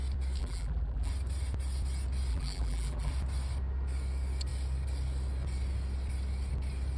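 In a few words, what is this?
compressed air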